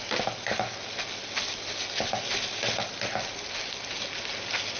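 Nasi goreng being stir-fried in coconut oil in a wok: a steady sizzle under the repeated scraping and tapping of a wooden spatula against the pan as the rice is tossed.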